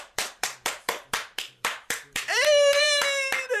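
One person clapping hands rapidly and evenly, about four claps a second for some two and a half seconds. Then a long held vocal cry on a steady pitch, louder than the claps, with a couple more claps near the end.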